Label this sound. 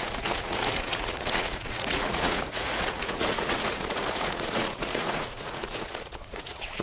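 rustling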